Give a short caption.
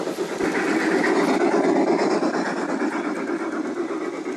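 Model Blue Comet steam train.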